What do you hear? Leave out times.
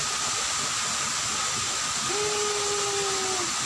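A steady high hiss of insects in the surrounding vegetation.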